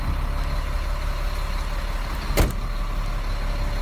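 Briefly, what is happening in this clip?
The diesel engine of a 2001 Sterling truck idling steadily with a constant low rumble.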